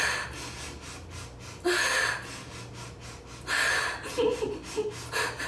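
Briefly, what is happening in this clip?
A woman sob-breathing.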